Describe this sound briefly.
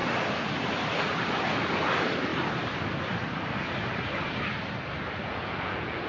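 Business jet's turbofan engines spooling up for takeoff.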